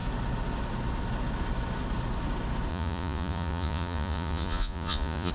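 Semi truck idling, a steady low hum heard inside the cab. A few sharp clicks come about four to five and a half seconds in, as the seat belt latch and the door lock are worked.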